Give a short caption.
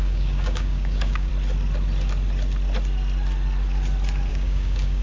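A steady low drone with a few faint, scattered metallic clicks as a motorcycle's top fork-stem bolt is unscrewed by hand.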